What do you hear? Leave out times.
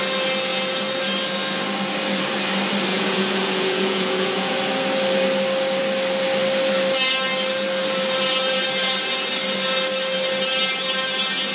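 CNC router spindle spinning an Onsrud two-insert surfacing cutter at about 16,000 RPM while it skims the spoilboard flat: a steady high whine over the hiss of the cutter shaving wood.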